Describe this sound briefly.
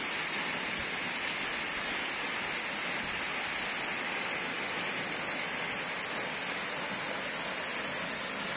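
A tall waterfall plunging down a rocky cliff: a loud, steady rush of falling water that does not let up.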